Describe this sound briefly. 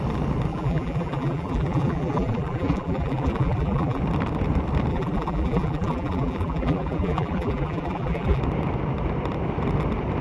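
Steady riding noise from a moving motorbike: wind rushing over the microphone with engine and tyre noise underneath, swelling now and then.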